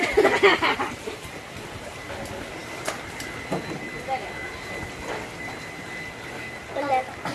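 People talking briefly at the start, then a low background with faint distant voices and a few more words near the end.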